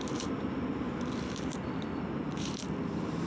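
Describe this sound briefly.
A few short, sharp clicks from a small knife cutting food held in the hand, over a steady background noise.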